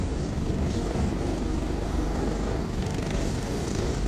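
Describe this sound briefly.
Go-kart running at speed, heard from the driver's seat: a loud, steady motor and tyre noise with low rumble on the microphone, with no break or change.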